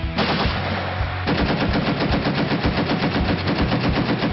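12.7 mm Browning M2 heavy machine gun on its tripod firing a long continuous burst, starting under half a second in, at a fast, steady rate of about ten shots a second.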